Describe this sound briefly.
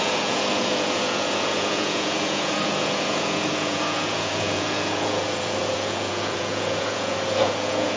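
Band sawmill running and sawing a squared log.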